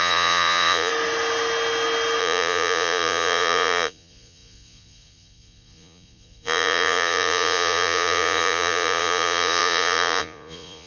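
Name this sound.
vacuum cleaner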